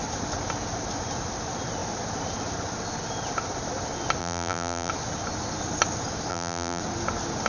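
Oil pastel scratching on paper as an area is coloured in: a steady scratchy hiss with a few scattered light ticks.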